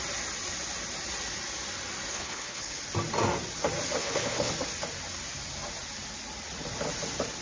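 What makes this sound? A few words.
frying meat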